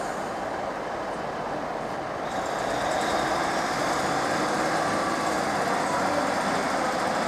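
A train running at a station platform, a steady mechanical noise that gets louder about two seconds in.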